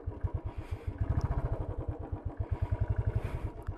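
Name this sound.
motorcycle engine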